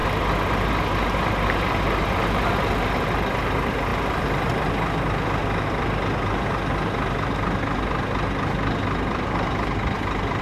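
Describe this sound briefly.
Heavy diesel truck engines idling, a steady drone with several held tones.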